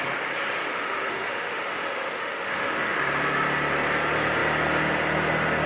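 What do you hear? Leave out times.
Motor vehicle engine running steadily at low speed, its pitch drifting slightly up and down.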